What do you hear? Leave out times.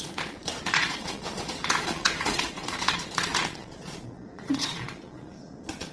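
Crinkling of a cereal box's plastic liner bag with small clicks of dry cereal pieces being picked out and dropped on a table.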